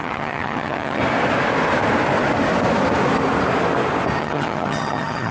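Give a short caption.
A car driving past on the street.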